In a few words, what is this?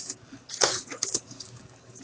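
card pack wrapper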